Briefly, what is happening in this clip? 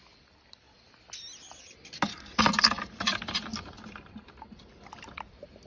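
Shallow muddy water splashing and sloshing in short bursts as metal tongs jab at an eel in it.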